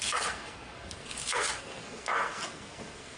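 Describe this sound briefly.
Chef's knife cutting onion and cherry tomatoes on a bamboo cutting board.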